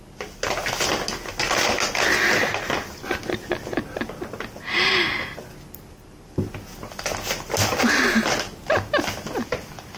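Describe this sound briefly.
Kraft paper bag crackling and rustling as a cat thrashes inside it, kicking and batting at a ball.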